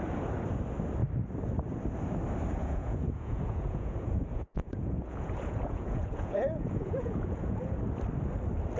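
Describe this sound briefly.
Steady wind rumbling on the camera microphone over the wash of small ocean waves breaking and swirling in the shallows.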